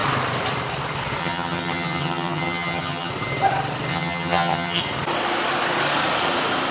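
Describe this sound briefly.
Road traffic: vehicles passing.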